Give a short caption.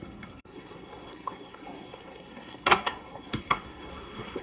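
Thick minced-meat curry in a large metal pot, sloshing and bubbling as a ladle stirs through it. The ladle knocks sharply against the pot now and then.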